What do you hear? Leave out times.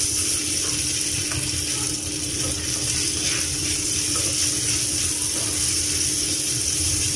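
Minced pork sizzling in a frying pan with a steady hiss, while a spatula stirs and scrapes it in light, scattered clicks; a steady low hum runs underneath.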